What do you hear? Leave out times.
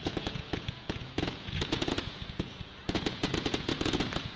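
Fireworks going off in rapid succession.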